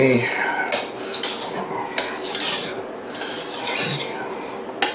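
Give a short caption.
Steel kitchen knife edge drawn in repeated strokes across a wet 3000-grit water stone coated in slurry.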